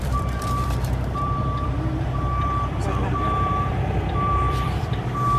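A truck's backup alarm beeping about once a second, each beep a single steady tone about half a second long, over the low rumble of an idling diesel engine.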